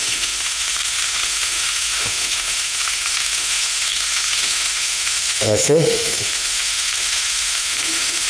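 Marinated chicken skewers frying in warm oil in a nonstick pan: a steady, soft sizzle. The oil is only slightly hot, so the frying is gentle.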